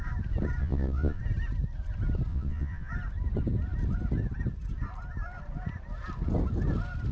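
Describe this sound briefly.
A large flock of snow geese calling, with many high, yelping honks overlapping into a continuous chatter. Heavy wind rumbles on the microphone underneath.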